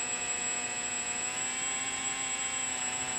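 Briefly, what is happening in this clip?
Electric motor and pusher propeller of a Bixler 3 RC plane in flight, heard from the camera on board: a steady whine with rushing air.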